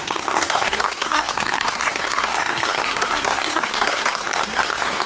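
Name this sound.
crowd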